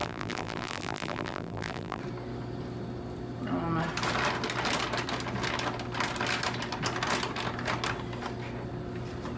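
Butter and garlic frying in a hot pan, crackling and spitting quickly as raw shrimp are added. The crackling eases for a moment near the middle, then picks up again.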